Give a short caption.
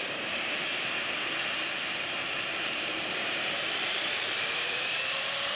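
Boeing 777-300ER's two GE90-115B turbofans at takeoff power on the takeoff roll: a loud, steady jet roar.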